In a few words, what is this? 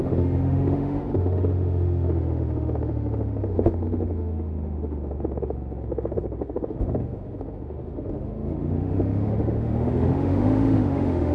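motorcycle engine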